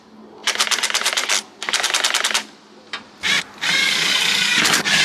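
Cordless impact wrench hammering lug nuts onto a wheel in several short bursts of rapid rattling, the last one longer.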